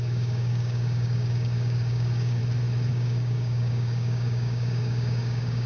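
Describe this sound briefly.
Cessna 210's six-cylinder piston engine and propeller in flight, heard from inside the cabin as a loud, steady low drone that does not change.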